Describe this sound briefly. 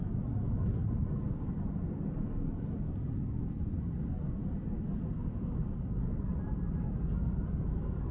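Seoul Subway Line 2 train running, heard inside the carriage as a steady low rumble of wheels on rail and traction motors.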